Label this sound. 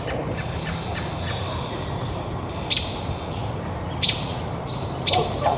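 robin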